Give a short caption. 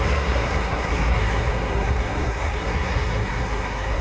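Motorcycle engine running at low speed, with wind rumbling on the bike-mounted camera's microphone.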